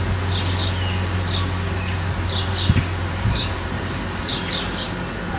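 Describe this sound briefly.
Small songbirds chirping repeatedly in short high notes, over a steady low hum.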